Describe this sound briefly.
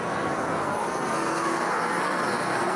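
Jet airliner passing.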